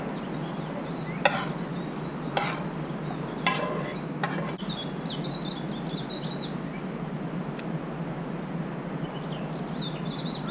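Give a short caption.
Outdoor dusk ambience: birds chirping now and then over a steady background.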